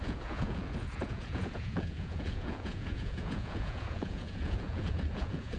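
Wind buffeting a helmet-mounted camera's microphone as a windsurf board planes, with water rushing under the hull. Irregular sharp slaps come several times a second as the board strikes small chop.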